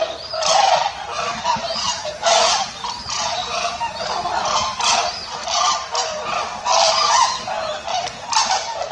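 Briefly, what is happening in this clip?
A flock of red-crowned cranes calling, many calls overlapping continuously.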